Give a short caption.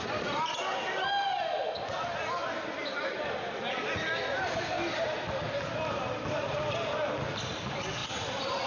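A basketball bouncing on a hardwood gym floor while it is dribbled, with many short impacts. Voices call out throughout, echoing in a large hall.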